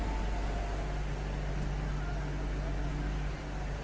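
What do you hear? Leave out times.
MTR Q-train electric multiple unit pulling out of a station.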